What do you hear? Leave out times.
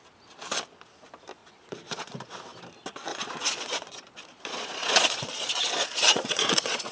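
Cardboard box and foam packing being handled: rustling and scraping as a small engine analyzer meter is lifted out of its foam tray and a paper instruction booklet is pulled out, with a few sharp clicks.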